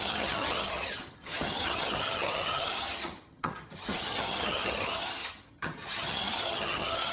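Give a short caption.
Cordless drill boring dowel holes through a metal dowelling jig into a wooden table leg.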